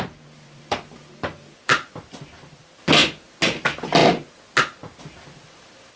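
A small ball bouncing and thudding about a dozen times at uneven intervals, with two longer, louder hits around the middle, then stopping about a second before the end.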